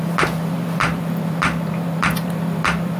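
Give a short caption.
Bare subwoofer driver pulsed by an LM555 timer circuit's square wave, its cone giving a sharp click on each pulse.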